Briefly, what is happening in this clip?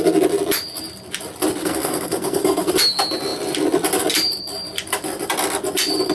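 Two metal-wheeled Beyblade spinning tops whirring and scraping around a plastic stadium, clashing with repeated sharp metallic clinks and brief ringing.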